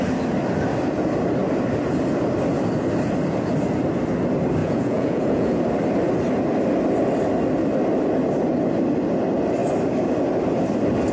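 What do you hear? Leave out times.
Metro train running, heard from inside the carriage: a loud, steady noise of wheels on rails and running gear.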